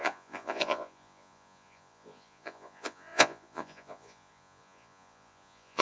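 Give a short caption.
Scattered small clicks and taps of plastic and metal parts being handled: bulb holders and bulbs being fitted into a Citroën DS instrument cluster. The clicks come at irregular intervals.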